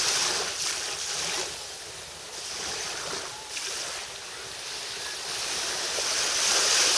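Small waves of a calm sea lapping and washing onto a sandy beach, the hiss of the surf swelling and fading every few seconds.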